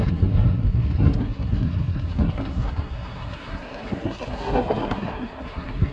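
Wind buffeting the camera microphone over the rumble of a Specialized Stumpjumper 29 mountain bike descending a loose dirt trail at speed, with the tyres running over dirt and many short knocks and rattles from the bike as it goes over bumps.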